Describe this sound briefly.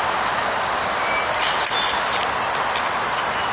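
Hot water poured in a steady thin stream from a tin-can cooking pot into a wooden kuksa cup, a soft even trickle, with a few faint clicks.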